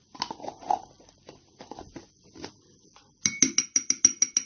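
Metal spoon stirring a gritty salt-and-coconut-oil scrub mixture in a ceramic bowl, scraping and tapping. In the last second or so it clinks rapidly against the bowl, about nine times a second.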